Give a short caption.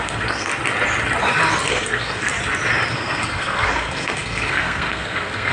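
Open wood fire crackling, with a few sharp pops.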